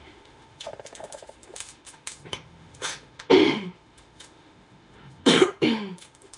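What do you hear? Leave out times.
Close-up eating sounds of steamed blue crab being picked apart by hand and eaten: small wet clicks of shell and meat, smacking and chewing.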